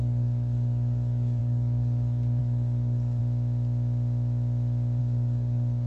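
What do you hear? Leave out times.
A steady low hum with a stack of fainter overtones above it, unchanging in pitch and level.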